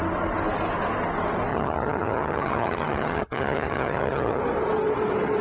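Steady road-vehicle noise, a rush of traffic with a low engine hum underneath, broken by a sudden split-second dropout about three and a half seconds in.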